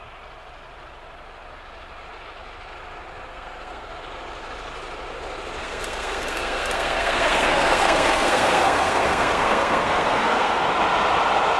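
Peppercorn Class A1 steam locomotive 60163 Tornado, a three-cylinder Pacific, chuffing at speed as it approaches, growing louder until it passes about seven seconds in. After that the noise of its 13-coach train rolling past stays loud and steady.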